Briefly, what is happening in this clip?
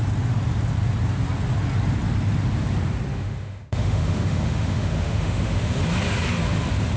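Slow-moving cars' engines running as they roll past in parade traffic, a steady low hum with road noise.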